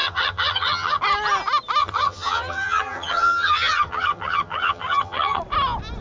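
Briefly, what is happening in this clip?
A flock of herring gulls and lesser black-backed gulls calling.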